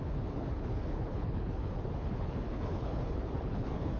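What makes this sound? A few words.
road noise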